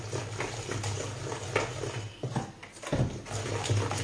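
Hand whisk beating crêpe batter in a plastic bowl: soft, irregular taps and strokes of the whisk against the bowl, over a low steady hum.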